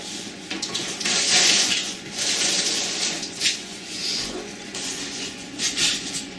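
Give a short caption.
Cardboard boxes and foam packing being handled: irregular rustling, scraping and sliding of cardboard.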